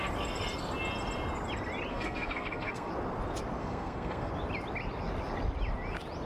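Small birds chirping with short rising and falling calls, with a quick run of chirps about one and a half to two and a half seconds in, over a steady rushing noise as loud as the nearby talk.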